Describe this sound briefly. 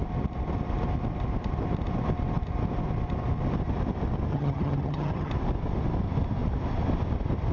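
Motorcycle cruising at steady road speed: engine drone and heavy wind rush on the microphone, with a faint higher whine that comes and goes.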